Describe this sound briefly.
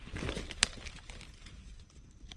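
Dry leaf litter on a forest floor rustling and crackling as it is handled and stepped on.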